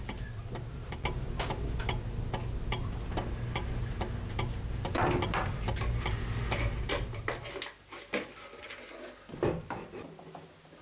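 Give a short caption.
Clock ticking in a steady, even rhythm over a low steady hum.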